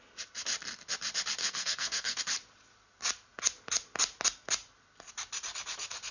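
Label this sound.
sanding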